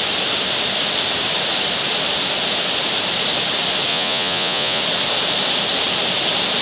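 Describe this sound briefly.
Heavy rain falling steadily, an even hiss that holds at the same level throughout.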